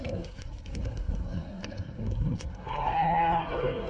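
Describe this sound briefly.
Cattle bawling.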